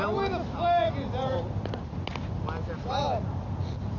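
Players' voices shouting and calling across an open field, unclear as words, with the loudest shout about a second in. A couple of sharp clicks or knocks come just after halfway.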